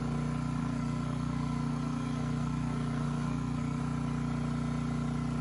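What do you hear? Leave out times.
Homelite portable generator's small single-cylinder engine running steadily at its governed speed of about 3600 rpm, which gives a 60 Hz output.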